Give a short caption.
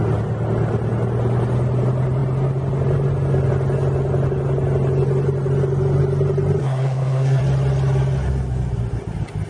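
Engine of a tracked amphibious all-terrain vehicle running steadily under load.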